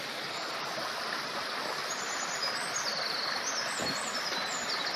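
Creek water rushing and splashing over rocks in small cascades, a steady even rush that breaks off abruptly shortly before the end.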